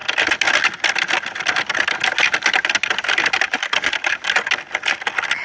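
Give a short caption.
Fast typing on a keyboard: a steady stream of rapid key clicks that keeps going without pause.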